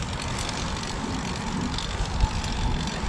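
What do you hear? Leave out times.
Cannondale Hooligan bicycle riding over concrete, heard from a GoPro on the bike: a steady low rumble of tyre and wind noise.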